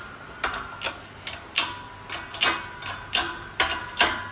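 Hydraulic shop press being worked to push a wheel stud out of a wheel hub flange: a series of short sharp clicks, about two a second.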